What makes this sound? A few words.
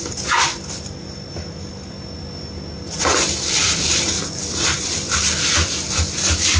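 plastic bag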